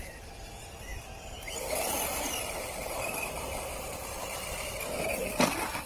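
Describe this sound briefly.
Electric motor and gearbox of an MST CMX Jimny RC crawler whining, the pitch rising and falling with the throttle.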